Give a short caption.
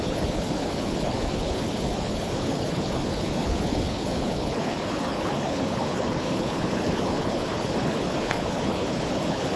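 River in flood: fast, muddy floodwater rushing steadily past and over a road, a continuous even rush of water.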